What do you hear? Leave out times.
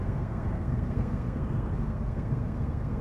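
Double-decker express passenger train running slowly as it pulls out of a station: a steady low rumble from the moving coach and its wheels on the track.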